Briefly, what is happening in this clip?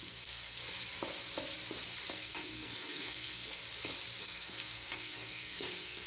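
Chopped vegetables sizzling steadily in hot oil in a pot, stirred with a wooden spoon that knocks against the pot now and then, with a few sharper knocks.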